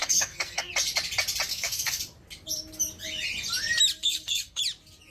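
Alexandrine parakeet calling: a quick run of sharp chirps for about two and a half seconds, then a few rising and falling whistled chirps about three and a half seconds in.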